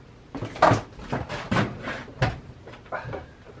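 A run of clunks and knocks as the door of an old electric dryer, converted into a fur drum, is opened and handled after the drum has stopped. The loudest knock comes about a second in, and fainter ones follow near the end.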